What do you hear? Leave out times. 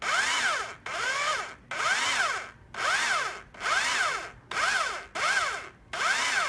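Electric hand drill with a twist bit drilling through painted metal angle.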